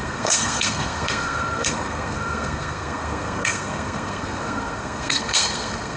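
Golf clubs striking balls on a driving range: a series of sharp, separate clicks, about eight in all, with the loudest pair close together near the end as the golfer completes her swing.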